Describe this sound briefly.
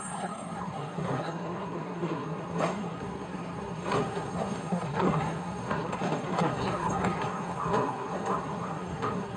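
Mack automated side-loader garbage truck's diesel engine running steadily as it pulls up.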